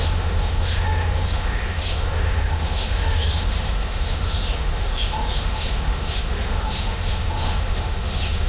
Tempelhofer Feld, Berlin, Deutschland - early summer ambience
light breeze, noon churchbells in the distance, hum of some machines
(Sony PCM D50, Primo EM172)